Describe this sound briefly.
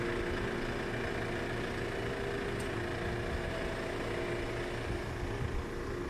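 Diesel engine of a JCB 536-70 Agri Loadall telehandler idling steadily.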